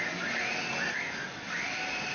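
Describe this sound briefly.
Radio-controlled drift cars running: electric motors whining.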